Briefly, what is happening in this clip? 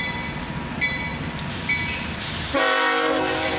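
Union Pacific diesel locomotive approaching and passing a grade crossing, sounding its air horn in the crossing pattern of four blasts, the last one held longest.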